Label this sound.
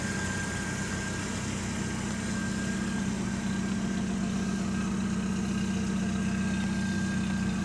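car engine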